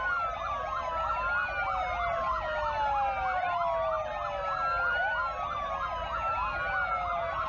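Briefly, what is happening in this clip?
Many police motorcycle sirens wailing at once, their rising and falling sweeps overlapping without a break.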